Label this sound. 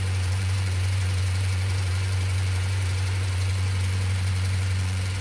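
car engine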